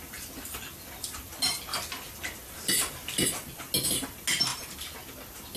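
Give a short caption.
Forks clinking and scraping against dinner plates as two people eat, in irregular clusters of sharp clinks with quieter stretches between.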